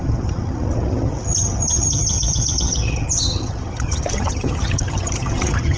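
A songbird's rapid trill of about ten quick high notes, starting about a second in. Underneath are kayak paddle strokes dripping and splashing and a low rumble of wind on the microphone.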